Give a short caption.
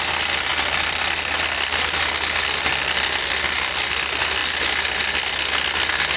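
Scale-model wood chipper running steadily, its cutter shredding branches and blowing a stream of chips into the trailer, with a constant loud rattling hiss over a low hum.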